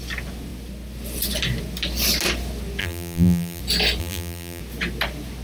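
Scattered small clicks and brief rustles, the loudest a short rustle about two and a half seconds in, followed by a dull thump about a second later.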